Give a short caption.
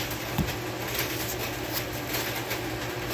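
A steady low mechanical hum.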